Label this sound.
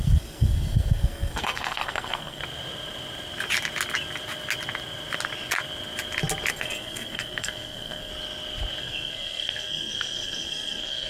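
insects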